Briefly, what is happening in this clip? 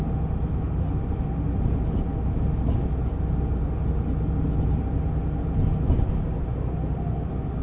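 MAN NÜ 280 Lion's City city bus running on the move, its diesel engine and ZF automatic gearbox giving a steady drone.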